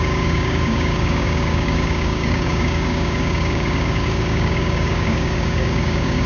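Engine of a small trailer-mounted borehole drilling rig running steadily at a constant pitch.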